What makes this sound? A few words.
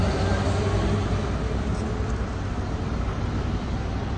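traffic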